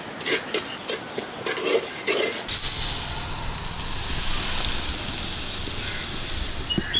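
A wooden spatula scraping and stirring semolina as it dry-roasts in a clay pot, in short scratchy strokes. After about two and a half seconds it gives way to granulated sugar pouring from a plastic jar into a steel tumbler: a steady hiss, with a brief metallic ring as the pour starts.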